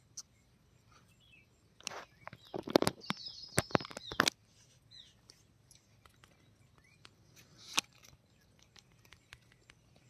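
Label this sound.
fried fish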